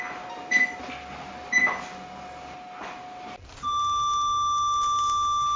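Fotek ONYX electrosurgical generator: three short beeps as its touchscreen settings are tapped, then, about three and a half seconds in, a steady high tone that sounds while bipolar coagulation output is activated through the bipolar scissors.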